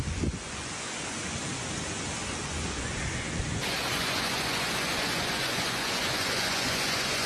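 Storm noise of strong wind and heavy rain, a steady rushing sound, with wind buffeting the phone's microphone in the first half second. About four seconds in it turns abruptly hissier.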